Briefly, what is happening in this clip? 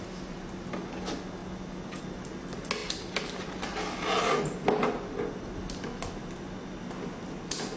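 Irregular clicks and taps of plastic clips and acrylic panels being handled and snapped together while a light box is assembled, over a steady low hum.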